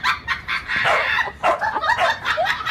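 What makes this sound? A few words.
dog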